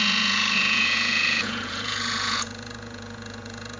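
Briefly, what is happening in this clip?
Wood lathe running with a steady motor hum while a narrow turning chisel cuts grooves into the spinning wooden blank, a loud scraping, hissing cut that changes tone a few times.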